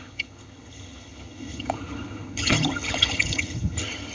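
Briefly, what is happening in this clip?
Scattered clicks and rustles of a small speckled trout being unhooked by hand from a soft plastic lure.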